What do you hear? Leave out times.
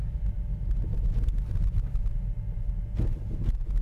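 Steady low rumble of tyre and road noise inside a Tesla Model 3's cabin as it drives slowly over snow-covered streets on its stock 18-inch all-season tyres, with a faint steady tone above it.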